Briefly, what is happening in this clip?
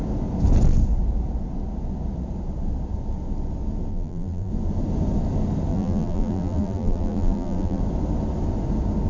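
Car driving along a mountain road, heard from inside the cabin: steady engine and tyre rumble.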